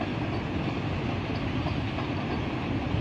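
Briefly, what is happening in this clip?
A freight train of BTPN tank wagons rolling past with a steady rumble and the clatter of wheels over the rail joints.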